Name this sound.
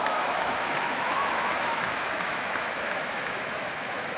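crowd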